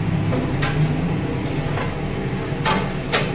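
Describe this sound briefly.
Tomato pizza sauce simmering in an aluminium pot on a gas stove: a few soft pops and clicks from the surface, over a steady low hum.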